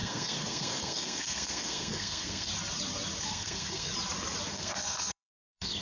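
Birds chirping in the background: a steady, rapid series of high, descending chirps, several a second. A couple of faint clicks, and the sound cuts out completely for about half a second near the end.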